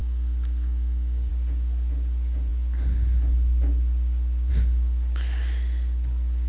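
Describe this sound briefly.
Computer keyboard typing.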